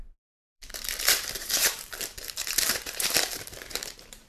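Foil trading-card pack wrapper crinkling and tearing as it is opened by hand, starting about a second in and stopping near the end.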